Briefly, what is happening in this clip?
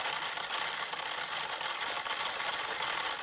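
About a hundred wind-up pyramid metronomes ticking at once, each at its own tempo, their ticks merging into a dense, steady clatter.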